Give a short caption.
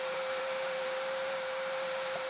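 Vacuum cleaner running steadily, its hose nozzle sucking up dry pine needles from a wood floor: a loud even rush of air with a steady hum.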